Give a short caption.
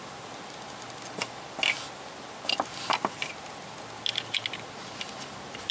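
Hard plastic pieces of a Square 2 twisty puzzle clicking and tapping as they are picked up and slid onto the puzzle by hand. The clicks come irregularly, singly and in short quick clusters.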